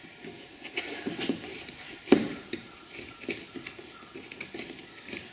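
Hands working a talc-dusted rubber inner tube into a tire on a nylon wheel half: irregular rubbing and handling noises with scattered small clicks, and one sharp knock a little under two and a half seconds in.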